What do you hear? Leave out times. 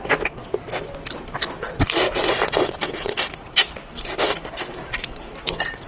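Close-miked wet mouth sounds of eating braised manta ray: chewing and biting on soft fish and cartilage in irregular bursts.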